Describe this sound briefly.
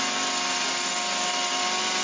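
Two Makita 18V cordless hammer driver-drills (BHP458 and BHP459) drilling together into a concrete block, with steady motor whines over the grinding of the masonry bits.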